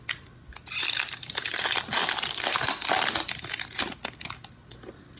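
Shiny wrapper of a Topps baseball card pack being torn open and crinkled by hand. Crackling starts about half a second in, is loudest in the middle, then thins out near the end.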